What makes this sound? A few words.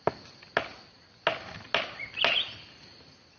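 chopping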